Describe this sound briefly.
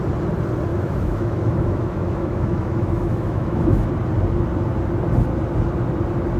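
Road noise of a car driving at highway speed, heard from inside the cabin.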